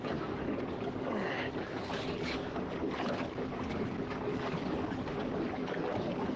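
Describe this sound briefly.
Boat under way at trolling speed: the outboard motor hums steadily while water slaps against the hull, with wind on the microphone and a few short knocks and splashes.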